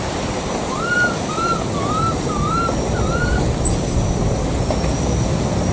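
High-pitched animal calls. First comes a run of five short, arched whistled notes, about two a second. About three and a half seconds in, a single very high, thin whistle rises sharply and then holds for over a second.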